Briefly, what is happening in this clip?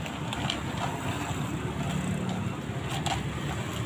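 Steady rumble of road traffic, with a few sharp crackles of thin plastic as disposable cups are pulled from a plastic bag.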